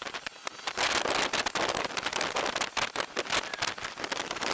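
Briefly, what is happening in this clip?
Crackling, hissing noise of stormy weather on the microphone, swelling and dropping in gusts.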